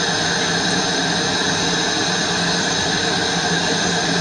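Propane-oxygen glassworking torch burning with a steady hiss.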